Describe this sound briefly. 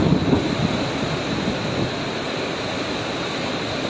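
Floodwater pouring through the open gates of a river barrage.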